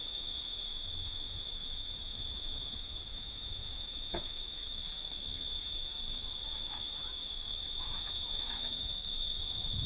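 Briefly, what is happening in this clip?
Night chorus of crickets: a steady, high-pitched trilling at several pitches at once, with a few short, louder calls standing out from it now and then.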